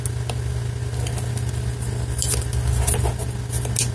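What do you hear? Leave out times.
A brass combination padlock's number dial clicks through its detents as it is turned with a knife blade pressed into its side, with no drop of the blade into a notch being found.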